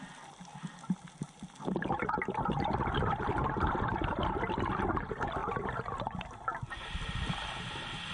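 Scuba diver breathing through a regulator, heard underwater through a GoPro housing: a long breath out of bubbles from about one and a half seconds in, lasting some five seconds, then the hiss of the next breath in near the end.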